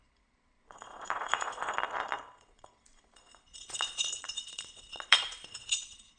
Sound effects > Objects / House appliances
Glass bottle rolling 7
Bottle, Concrete, Floor, Glass, Rolling